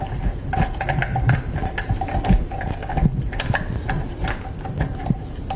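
Irregular light metallic clicks and clinks of a timing-chain sprocket support bracket, its bolts and the timing chain being handled against a Triumph Stag V8 engine while the bracket is lined up and its bolts started by hand.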